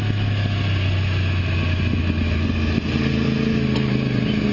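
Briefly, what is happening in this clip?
Yamaha YZF-R1's inline-four engine heard from the rider's seat with wind rush.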